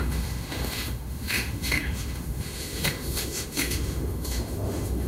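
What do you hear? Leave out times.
A long-handled garden tool scraping at the soil and grass along a lawn edge.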